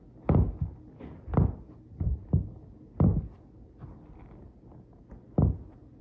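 Footsteps in chunky-soled sneakers on a rug: a series of dull thuds at irregular spacing. The loudest come about a half, one and a half and three seconds in, then a pause, then two more near the end.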